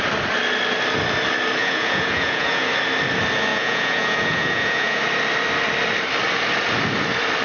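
GAZ rally car's engine heard from inside the cabin, held at steady high revs flat out on the run to the stage finish. The note eases off near the end.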